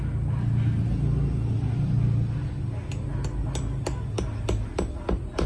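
A quick run of about ten sharp knocks, roughly three a second, starting about halfway in, made by hand work at the base of a bird's nest fern mounted on a post. They sound over a low steady rumble.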